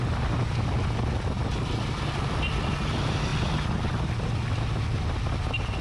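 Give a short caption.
Yamaha Virago 250's air-cooled V-twin engine running steadily as the motorcycle is ridden along a road. It is heard close up from low beside the engine.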